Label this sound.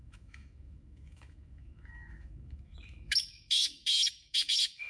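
black francolin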